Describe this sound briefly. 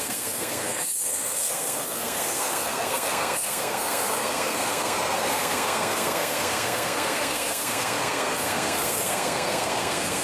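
Intermodal freight cars rolling past, their steel wheels running over the rails in a steady, loud clatter of wheel and rail noise.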